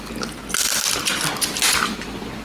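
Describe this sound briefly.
Crab leg shells being cracked and snapped apart by hand: several short, crisp crunching bursts.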